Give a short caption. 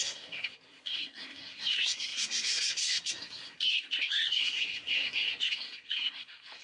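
Budgerigars chattering and chirping, a busy, continuous warble that swells into louder bursts several times.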